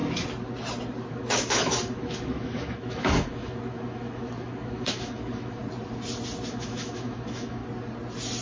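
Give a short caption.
Kitchen handling sounds: scattered knocks and clinks as containers, a measuring spoon and a fork are set down and tapped against a glass bowl and the countertop.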